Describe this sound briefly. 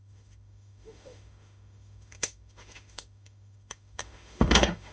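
Scattered snips and clicks of scissors cutting away the thin metal shielding from a power cable.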